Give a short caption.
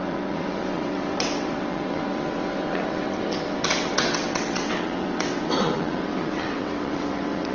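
A steady mechanical hum with sharp clicks and taps from handling a computer power supply unit and its wires.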